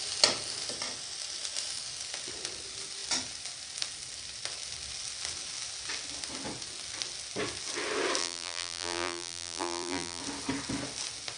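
Chopped onion and green chillies sizzling steadily in hot oil in an aluminium kadhai as they are sautéed, with a slotted steel spatula scraping and knocking against the pan, sharpest about half a second in.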